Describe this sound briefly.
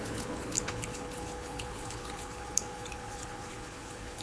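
A cat eating wet canned beef pâté, faint and close: irregular small wet clicks and smacks of its tongue and teeth as it licks and chews, with a few sharper clicks.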